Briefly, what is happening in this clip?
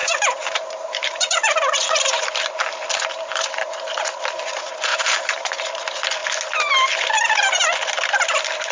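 Cardboard shipping box being handled and opened by hand: rapid crackling, scratching and rustling of the cardboard and packing.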